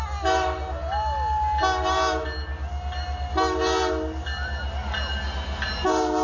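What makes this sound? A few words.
train horn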